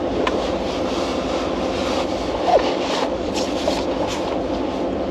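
Steady hum inside a car, with a few brief rustles in the middle and one short squeak about two and a half seconds in.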